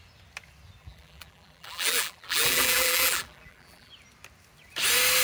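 DeWalt cordless power driver running in three short spells, driving screws into an OSB board: a brief burst about one and a half seconds in, a longer run right after, and another about four and a half seconds in. Each run has a steady motor whine.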